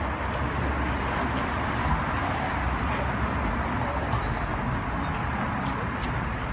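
Steady outdoor background noise with a strong low rumble and a few faint clicks scattered through it.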